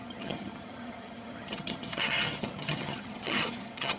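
Soft handling noises of plastic model-kit parts: a few light clicks and two brief rustles about two and three and a half seconds in, over a faint steady hum.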